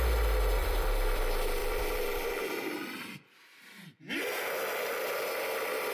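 Deep guttural deathcore growls: one long held growl, a short break a little over three seconds in, then a second long growl from about four seconds in. A deep bass boom at the start fades away over the first two seconds.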